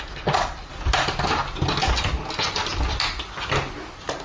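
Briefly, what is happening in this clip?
A quick series of plastic knocks and clatters from a pet door flap as a cat squeezes through it.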